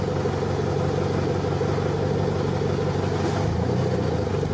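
Off-road vehicle's engine running steadily as it drives through a flooded, muddy track, heard from on board the vehicle.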